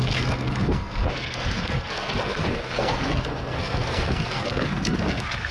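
Shallow river current rushing around a wading angler's legs, with wind buffeting the microphone and scattered splashes and knocks as a trout is brought into a landing net.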